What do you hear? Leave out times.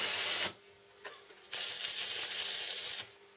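Hand-tool work on a steel vise assembly: loud bursts of metal scraping and rubbing.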